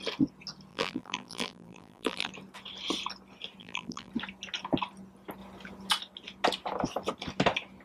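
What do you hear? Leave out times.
Close-up chewing of a crunchy hard taco shell, with irregular crisp crunches and wet mouth sounds. The lime-flavoured shell is one the eater finds a little stale, with some chew to it.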